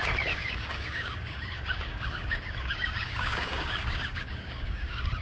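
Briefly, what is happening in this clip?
A hooked bass splashing at the water's surface as it is reeled to the boat.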